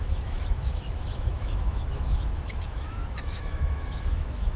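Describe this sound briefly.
Outdoor ambience of songbirds chirping and calling, many short high chirps scattered throughout.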